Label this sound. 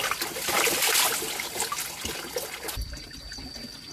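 water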